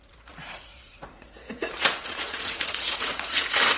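A snack bag of rice crisps crinkling as it is handled and pulled open. Faint crackles give way to a louder, dense crinkling about halfway through.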